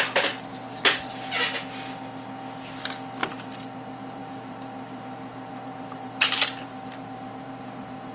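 Paper alcohol wipe sachet being torn open and crinkled by hand, with a few short rustles in the first two seconds, another couple around three seconds in and a pair about six and a half seconds in. A steady low hum runs underneath.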